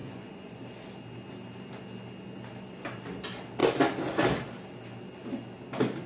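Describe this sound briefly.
Covered pot of noodle soup simmering on the stove under a glass lid, with a steady low hum and scattered sharp clicks and knocks.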